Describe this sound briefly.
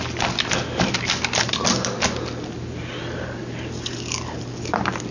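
Close-up crunching and chewing of crisp chopped lettuce salad.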